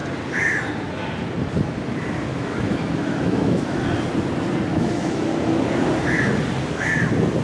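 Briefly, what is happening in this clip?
Street ambience of steady traffic, a low engine hum running throughout.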